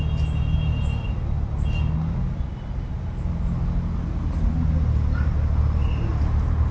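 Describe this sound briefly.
Steady low rumble of a running vehicle engine, its pitch shifting slightly now and then.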